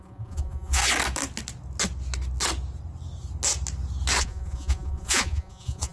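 Duct tape being pulled off the roll and wrapped around a paintbrush handle taped to a broom handle, in a string of short rips and crackles over a low steady hum.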